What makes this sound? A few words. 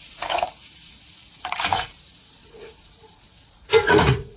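liquid pouring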